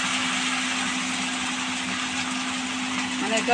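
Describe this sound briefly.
Cucumber and rice-flour batter sizzling on a hot, oiled cast-iron tawa as it is poured on, the hiss slowly dying down, over a steady low hum.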